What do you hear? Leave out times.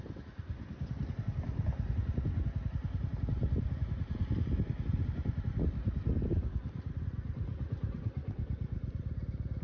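Royal Enfield motorcycle engines running with a rapid, even exhaust pulse.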